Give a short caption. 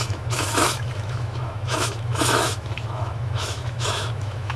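People slurping instant cup noodles with chopsticks: about nine short, noisy slurps, often two in quick succession, over a steady low hum.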